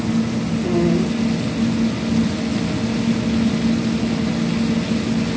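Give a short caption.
Tongkol in balado chilli sauce simmering and sizzling in a pan on a gas stove, a steady hiss. Under it runs a steady low hum.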